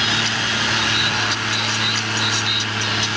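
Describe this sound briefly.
Case IH 1455 XL tractor's six-cylinder diesel running at steady revs under load, pulling a tractor-pulling sled; the engine note holds one constant pitch throughout.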